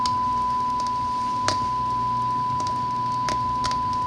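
Steady 1 kHz sine-wave test tone played from a test record through an Ortofon Concorde Club DJ cartridge, with a few light clicks, the clearest about one and a half seconds in.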